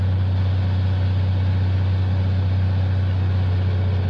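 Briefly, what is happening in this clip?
Borewell drilling rig's engine and air compressor running with a steady low drone and a rushing hiss as compressed air blows a tall column of water out of the borehole.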